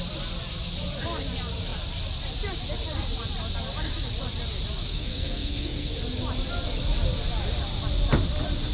Guānhǎi Boulevard, Bali District, New Taipei City - In large trees
Sound of holiday and People to escape the hot weather, Cicadas, In the shade, Binaural recordings
Bali District, New Taipei City, Taiwan